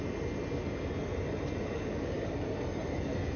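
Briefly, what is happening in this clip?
Diesel locomotive running, heard from inside its cab: a loud, steady mechanical noise with no break.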